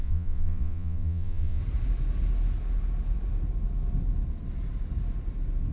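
Wind buffeting a wing-mounted camera's microphone as a hang glider flies, a steady heavy rumble with a faint steady whistle above it.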